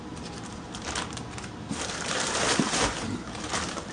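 Plastic bags crinkling and rustling as a zip-top bag is pulled open and a bag of frozen fillets is handled. The rustling is loudest about two to three seconds in.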